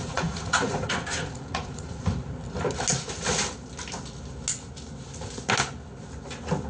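Scattered sharp clicks and light taps of small hard objects being handled, with three louder clicks in the middle.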